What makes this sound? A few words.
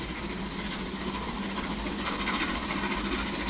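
train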